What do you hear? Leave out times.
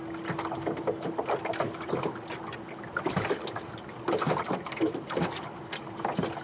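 Water lapping and slapping against a small fishing boat's hull, with frequent irregular knocks and a faint steady hum.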